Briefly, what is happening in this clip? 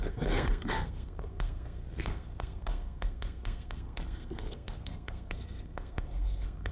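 Chalk writing on a chalkboard: faint, rapid taps and short scratches as characters are written.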